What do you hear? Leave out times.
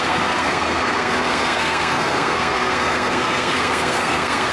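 Concrete mixer truck's engine running steadily.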